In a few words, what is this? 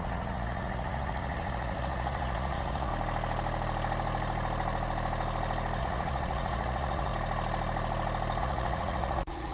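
tractor engine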